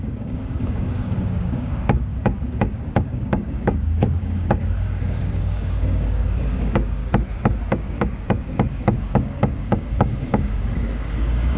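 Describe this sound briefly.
A cleaver chopping grilled meat on a wooden chopping block.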